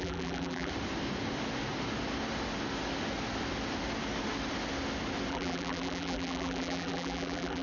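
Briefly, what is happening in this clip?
A ferry's engines droning steadily as the ship manoeuvres into port.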